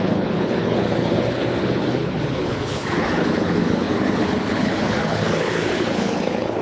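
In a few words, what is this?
truck engine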